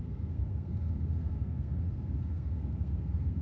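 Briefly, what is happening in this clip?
Steady low rumble of a jet airliner heard from inside the cabin as it rolls along the runway, with a faint steady whine above it.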